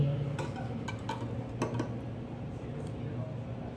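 Metal spoon clinking against a ceramic cupping bowl while skimming the crust of grounds off the coffee: several light clinks in the first two seconds, one more about three seconds in.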